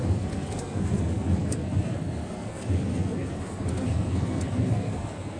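Large crowd chattering, with wind buffeting the microphone in an irregular low rumble.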